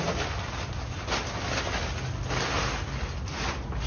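Clear plastic bags rustling and crinkling as they are handled, over a steady low hum.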